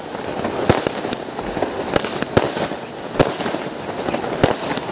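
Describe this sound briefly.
A Panda GP5024 Fire Dragon 126-shot compound firework battery firing, its 20–30 mm shots launching and bursting in close succession.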